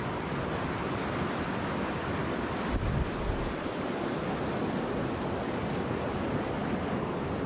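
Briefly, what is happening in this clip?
Rushing stream water tumbling over boulders in a small cascade, a loud steady rush.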